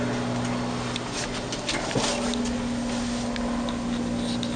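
Distant helicopter droning steadily overhead, with a sharp click a little over two seconds in.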